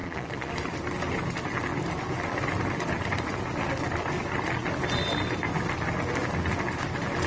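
Maggi noodles in water boiling in a saucepan over a gas flame turned up high: a steady bubbling with many small pops.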